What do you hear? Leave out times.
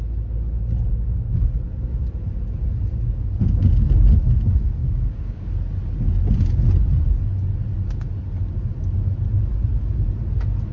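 Car driving on wet city streets in the rain.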